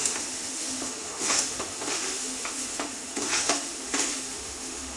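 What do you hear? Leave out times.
Wooden spatula stirring and scraping thick sabudana khichuri in a kadai on the gas flame, over a steady soft sizzle.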